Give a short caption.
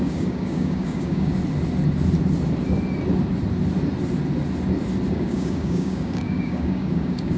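Heard from inside the carriage, a London Underground District Line S7 Stock train runs along the track with a steady low rumble of wheels on rails. A few faint clicks and brief high squeaks come through over it.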